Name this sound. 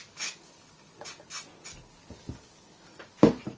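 spray can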